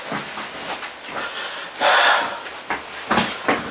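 A person breathing close to the microphone, with a noisy exhale about two seconds in, and a few short knocks from handling near the end.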